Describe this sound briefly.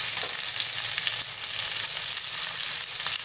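Cut okra, shallots, tomato and dried red chillies sizzling in hot oil in a non-stick pot, stirred with a spatula, in a steady hiss.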